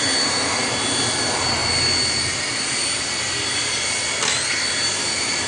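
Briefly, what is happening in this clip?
Toy remote-control helicopter's small electric motors and coaxial rotors running with a steady high whine that starts suddenly at the outset. A few sharp knocks sound over it.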